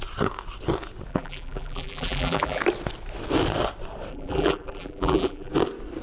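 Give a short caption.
Refrozen ice chunks coated in matcha powder being bitten and chewed: a continuous, irregular crunching and crackling.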